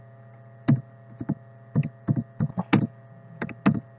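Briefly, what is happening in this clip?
Computer keyboard being typed on: scattered single keystrokes, about twenty, unevenly spaced, over a steady low electrical hum.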